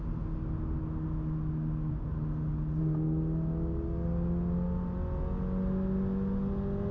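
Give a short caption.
Toyota GR86's flat-four engine through a Borla S-type exhaust, heard from inside the cabin while driving, over steady road rumble.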